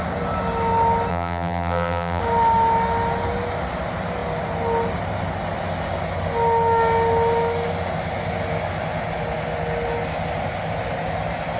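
Heavy diesel road-construction traffic running with a low rumble, led by a tandem-axle dump truck. Over it, a steady-pitched whine sounds in short, irregular pieces every second or two.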